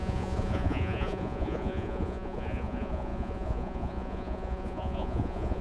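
An engine running steadily, with people talking in the background. About one and a half seconds in, its low drone drops away and a steadier, higher hum takes over.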